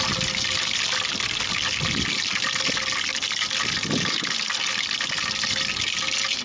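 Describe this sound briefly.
Hot oil sizzling and crackling steadily in a frying pan on a portable gas stove, with a few knocks of tongs and spatula as a whole fried chicken is lifted out onto a plate.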